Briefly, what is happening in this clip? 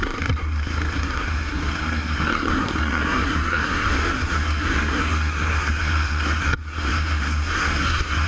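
Kawasaki KLR650's single-cylinder engine running at a steady road speed, under heavy wind rumble on the microphone.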